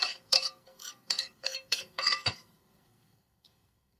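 Metal spoon clinking and scraping against a metal baking tray while spooning marinade over chicken pieces: about eight short ringing clinks in quick succession, stopping about two and a half seconds in.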